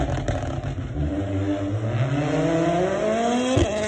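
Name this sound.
rally car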